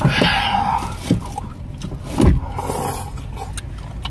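Eating sounds from a bowl of soup: a slurp of broth near the start and small clicks of chopsticks and a plastic takeout bowl. About two and a half seconds in comes a single sharp knock, the loudest sound.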